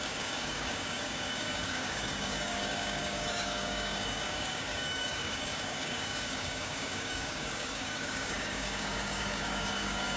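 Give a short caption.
DAS Swiss-type CNC lathe machining under flood coolant: a steady hiss of coolant spray and machine noise.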